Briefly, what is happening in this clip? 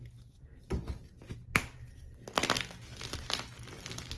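Blocks of plain gym chalk being crushed and crumbled by hand over loose chalk powder: irregular dry crunches and crumbling, with a few sharper, louder cracks now and then.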